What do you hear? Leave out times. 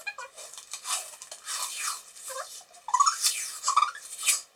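Adhesive tape being pulled off its roll in a series of short rasping strips as it is wrapped around a hand.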